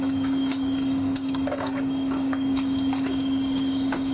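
A320 cockpit evacuation alarm sounding a loud, steady horn tone after the evacuation command, over a low rumble. Sharp clicks and knocks run through it as the pilots release their harnesses and move out of their seats.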